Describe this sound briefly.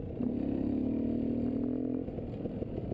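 Dirt bike engine running under load while being ridden, its pitch rising and falling again and again as the throttle is opened and closed.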